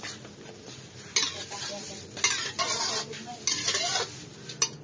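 Metal spatula stirring and scraping in an aluminium wok of hot oil, in a series of separate strokes, with the oil sizzling.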